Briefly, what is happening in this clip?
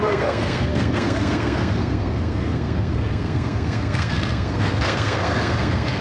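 A field of about 25 dirt-track race cars running together in a pack, making a loud, continuous engine drone.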